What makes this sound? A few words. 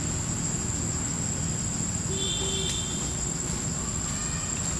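insects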